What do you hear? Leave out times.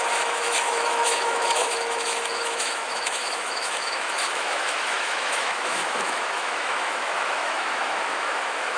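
Footsteps in field grass with the rustle and knock of large canvas decoy bags swinging as a man walks with them.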